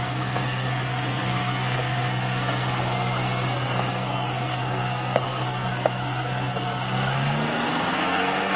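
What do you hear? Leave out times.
A motor drones steadily at a low pitch over a hiss, with a few sharp clicks.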